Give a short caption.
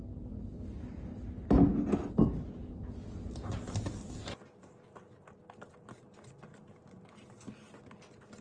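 Small wire whisk stirring thick cornbread batter in a stainless steel mixing bowl: a long run of faint small clicks and scrapes.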